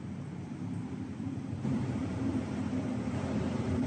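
Steady low rumble of city traffic heard from high above, growing a little louder about two seconds in.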